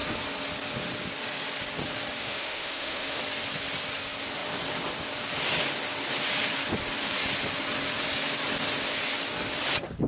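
Pressure washer lance spraying a jet of water onto a car bonnet: a steady hiss with a low hum underneath, cutting off about nine and a half seconds in.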